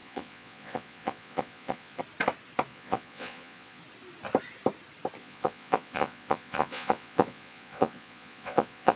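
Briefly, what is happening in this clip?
A hand tool chopping at an upright wooden pole.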